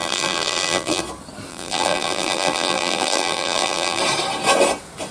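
Home-made wing nuts being spun down the threaded bolts on a DIY sheet metal bender's clamp bar: metal rasping and scraping on metal in a series of short strokes.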